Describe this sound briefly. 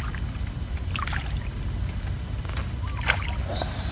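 A hooked fish splashing at the pond surface as it is played on a pole rod and scooped into a landing net: a few short sharp splashes and knocks.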